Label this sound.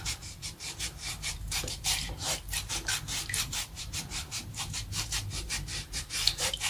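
foot scrubber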